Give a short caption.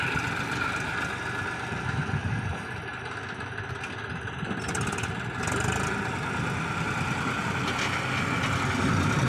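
Massey Ferguson tractor's diesel engine running steadily under load as the tractor pushes a leveling blade through loose gravel.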